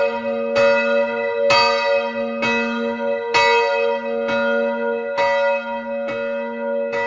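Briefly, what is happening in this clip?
A single swinging bronze church bell ringing.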